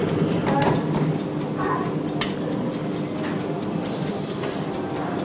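Rapid, even mechanical ticking like clockwork, over a low steady hum, with two sharp clicks about a second and a half apart.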